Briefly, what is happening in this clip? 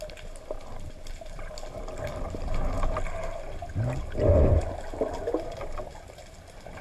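Water noise picked up by an action camera in its underwater housing on a speargun during a breath-hold dive.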